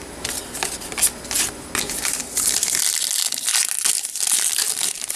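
A trading-card pack wrapper crinkling and tearing in the hands as it is opened: a run of sharp crackles that grows dense about halfway through and stops just before the end.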